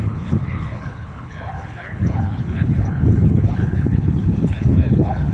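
Dogs barking and yipping at a distance, with people's voices in the background, over a steady low rumble.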